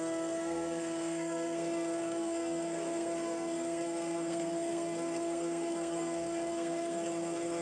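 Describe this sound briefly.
Zagi flying wing's motor and propeller running at a steady throttle: a loud, even whine with a fixed pitch, picked up close by the phone riding on the plane.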